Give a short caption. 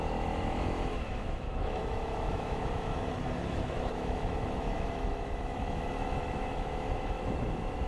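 Honda CRF300 motorcycle's single-cylinder engine running under way, with wind buffeting the microphone.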